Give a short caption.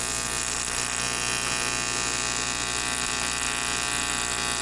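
AC TIG welding arc on 6061 aluminum pipe, a steady electric buzz, with the machine run near its 175-amp maximum on thick material. It grows gradually a little louder as the weld goes on.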